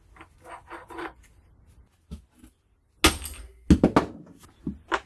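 Hammer blows driving an aluminum piece down off a scrapped power tool clamped in a vise: light handling noise, then about five sharp metallic knocks in the second half as the part is knocked loose.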